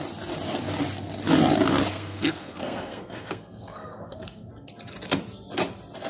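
Utility knife cutting packing tape on a cardboard box: scraping and slicing with irregular sharp clicks and knocks against the cardboard, a longer rasping cut about one and a half seconds in, and a loud sharp knock near the end.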